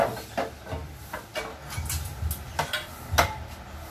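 Metal hand tools and engine parts clinking and knocking against each other, about seven irregular knocks, some with a short ring, the loudest about three and a half seconds in.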